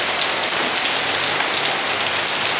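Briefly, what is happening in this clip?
Steady rain falling on trees and wet ground, a continuous hiss with many sharp drops ticking through it.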